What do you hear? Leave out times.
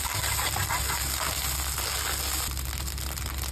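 Fried rice sizzling in a stainless-steel honeycomb pan while a wooden spatula stirs and tosses it, a steady hiss with repeated scraping strokes.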